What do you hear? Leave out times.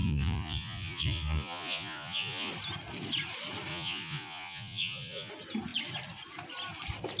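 Small birds chirping.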